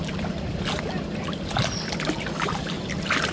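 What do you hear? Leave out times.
Water being poured from a bottle into a small cooking pot on a camp stove, with scattered small clicks. A steady low hum runs underneath.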